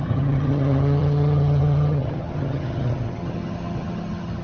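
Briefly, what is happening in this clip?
Yamaha inline-four motorcycle engine under way.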